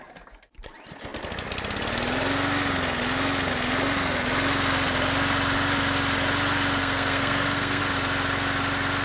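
A short noisy burst, then a small lawn mower engine starts about half a second in. It builds up, its pitch wavering for a couple of seconds before settling into a steady run.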